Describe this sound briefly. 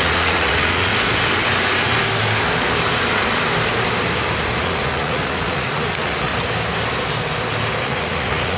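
Transit bus engine running with a steady low drone as the bus pulls away from the stop and drives off.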